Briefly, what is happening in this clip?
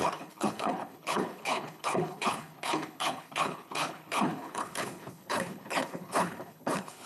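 A hand tool working a fastener into an RC jet's fuselage.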